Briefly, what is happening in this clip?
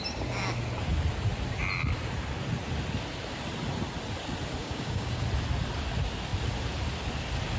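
Steady rush of water in an outdoor aquarium pool.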